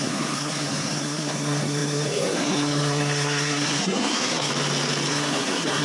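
A slow-moving vehicle's engine running with a steady low hum, with a couple of light knocks about four seconds in. Faint, evenly repeated insect chirps sound near the start.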